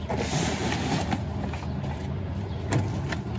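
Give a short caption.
Steady road traffic and vehicle hum, with plastic grocery bags rustling and being set down in an SUV's cargo area, giving short scattered clicks and crinkles.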